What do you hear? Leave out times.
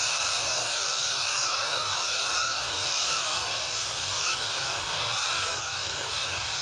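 An Airbus A340-600's four Rolls-Royce Trent 500 turbofans at takeoff power as the airliner rolls past and away down the runway.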